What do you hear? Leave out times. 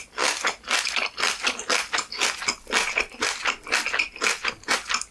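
Close-miked chewing and crunching of food: a man eating grilled mackerel, seasoned soybean sprouts and multigrain rice, with wet mouth clicks throughout.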